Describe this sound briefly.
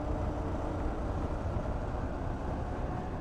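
Wind rushing over the microphone of a motorcycle-mounted ride camera at road speed, with the Yamaha R15's single-cylinder engine running steadily underneath.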